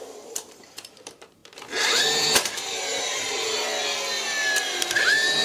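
Cordless pin gun driving panel pins through timber moulding. Its motor spins up with a rising whine and keeps running, and it fires twice, sharp cracks about three seconds apart, with light handling clicks before the motor starts.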